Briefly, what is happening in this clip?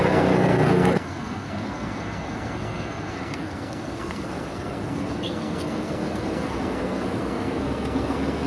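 Road traffic passing at a busy junction.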